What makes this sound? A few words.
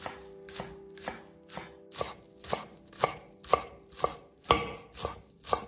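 knife chopping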